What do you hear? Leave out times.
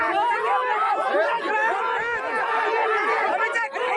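A crowd of people talking and shouting over one another at once, many voices overlapping without a break.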